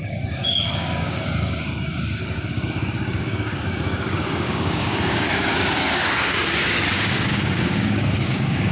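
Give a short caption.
Motorcycles and cars passing through a road intersection.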